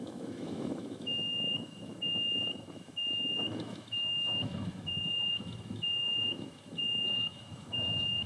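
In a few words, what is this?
crossing beeper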